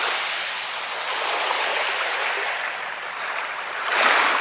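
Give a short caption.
Small waves washing onto a sandy beach.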